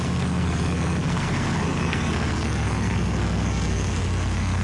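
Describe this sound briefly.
Heavy diesel engine of an earthmoving machine running loud and steady.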